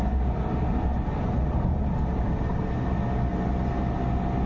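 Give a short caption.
MTR Tuen Ma Line C-train running, heard from inside the car: a loud, steady drone with several whining tones that drift slightly upward, over wheel-and-rail rumble. This is the very loud, annoying strange noise this train makes when accelerating.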